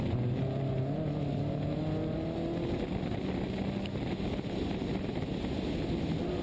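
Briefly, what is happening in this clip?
Toyota Corolla 1.6 rally car driven hard on a stage, heard from outside the cabin.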